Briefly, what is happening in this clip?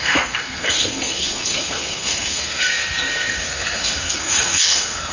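A dog nosing in plants and debris at ground level, making a few short, scattered snuffling and rustling sounds.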